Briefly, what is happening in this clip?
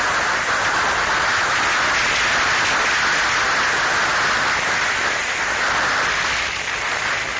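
Wind rushing over the microphone of a camera on a motorcycle moving at road speed: a steady, dense hiss, with no engine note standing out.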